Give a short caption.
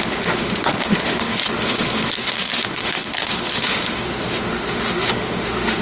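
Plastic shrink-wrap crinkling and crackling as it is pulled off a DVD case.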